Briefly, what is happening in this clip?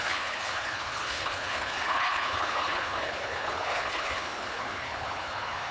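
Boeing 757's twin turbofan engines at takeoff power as the airliner rolls along the runway and lifts off.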